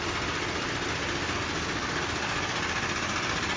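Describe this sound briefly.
Keestar LoopSEW65 automatic big-bag loop sewing machine running at speed, stitching a woven polypropylene lift loop onto bag fabric, over a steady low factory-machinery hum.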